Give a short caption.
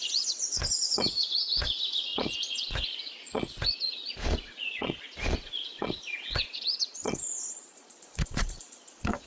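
Miniature clay bricks clicking against each other as they are picked up and dropped one by one into a small woven bamboo basket.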